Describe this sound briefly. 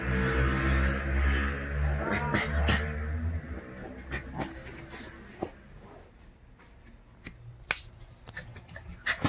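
Two small dogs play-wrestling in a fabric pet bed.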